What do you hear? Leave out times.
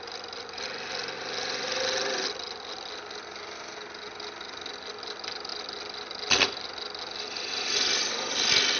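Turning tool cutting a spinning walnut blank on a wood lathe.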